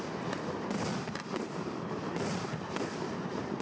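Aerial fireworks display: shells bursting overhead with a series of sharp bangs and crackles, several in quick succession.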